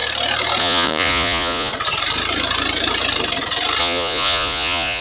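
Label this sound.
tractor engine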